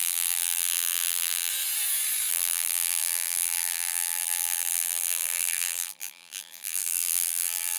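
Small corded rotary tool running at high speed and cutting the metal prongs off a plug-in AC/DC power adapter held in a vise, a loud whine that wavers in pitch as it bites. It cuts out in a few short breaks about six seconds in, runs again, then stops at the end.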